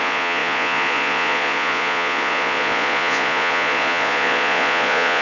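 Electric freight locomotive pulling away slowly: a steady rushing drone from its motors and cooling blowers, with a faint hum, growing slightly louder as it approaches.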